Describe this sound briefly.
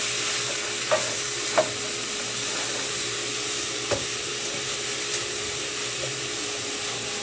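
Meat searing and sizzling in a frying pan as it is stirred, with scattered sharp clicks of a wooden spoon against the pan.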